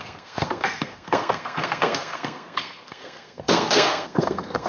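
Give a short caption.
Stiff pressed paper being flexed, folded and rubbed by hand, crackling and rustling in quick irregular clicks.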